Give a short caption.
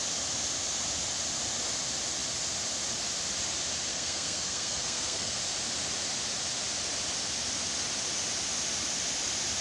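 Steady, unbroken rush of the Ouzoud waterfalls, a tall cascade pouring into its plunge pool.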